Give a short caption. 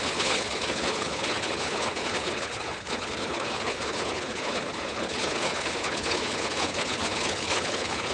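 Steady rain falling on a car's roof and windshield, heard from inside the cabin, with the wet road and running car beneath it.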